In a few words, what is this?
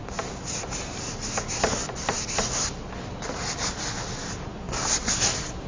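paintbrush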